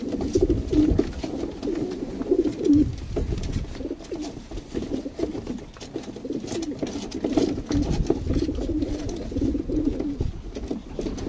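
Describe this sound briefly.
Many pigeons cooing at once in a continuous, overlapping chorus, with scattered faint clicks.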